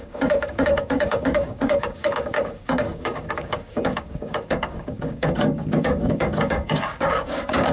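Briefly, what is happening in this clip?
Hand tools working on the metal parts of a tankless water heater: ratchet-like clicking with scattered sharp clicks, clinks and knocks.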